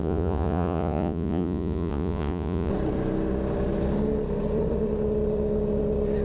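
Motorcycle engines running steadily at low cruising speed, with a second motorcycle riding alongside.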